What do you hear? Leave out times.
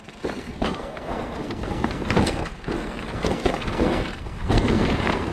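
Mountain bike riding down a rough dirt trail.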